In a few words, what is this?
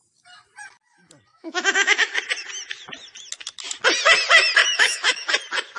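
chicken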